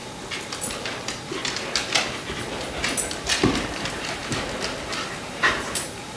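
Small dogs' claws clicking and skittering on a hardwood floor as they play, in irregular quick taps, a few louder ones near the middle and toward the end.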